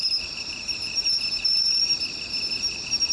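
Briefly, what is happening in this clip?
Insects singing in grass and shrubs: several overlapping high trills, each finely pulsing, in a steady chorus.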